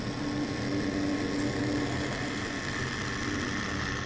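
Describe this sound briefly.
Two Minitrix N-scale V160 diesel locomotives running in double traction. Their small electric motors whir steadily and their wheels roll on the track, a little louder as the train comes close.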